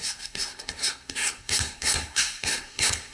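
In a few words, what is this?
knife scraping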